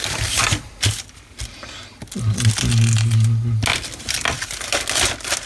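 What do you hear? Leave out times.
A clear plastic bag crinkling and rustling in irregular crackles as it is torn open and a plastic model-kit sprue is drawn out of it.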